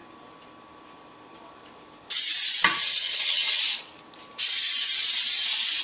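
Aerosol cooking spray hissing onto aluminium sheet pans in two sprays, each about a second and a half long, with a short click during the first.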